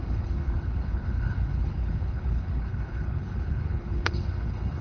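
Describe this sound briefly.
Steady low outdoor rumble.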